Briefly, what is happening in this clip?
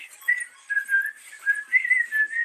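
A tune whistled in quick short notes, the pitch stepping up and down within a narrow range.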